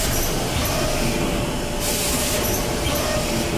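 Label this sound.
case-making machine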